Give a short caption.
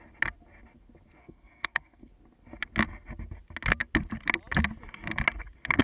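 Wind rushing over the microphone of a tandem paraglider's action camera, with irregular knocks and rattles from the harness and its buckles.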